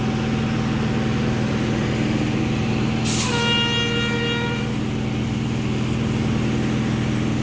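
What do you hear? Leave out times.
Electric multiple-unit suburban train running at speed, heard from its open doorway: continuous wheel and rushing noise.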